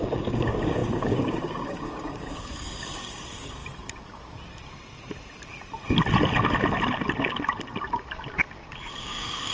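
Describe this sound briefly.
Scuba breathing through a regulator underwater.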